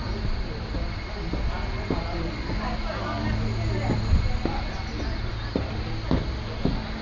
Taomi Ln., Puli Township, Nantou County - Walking in a small village
Walking in a small village, Traffic Sound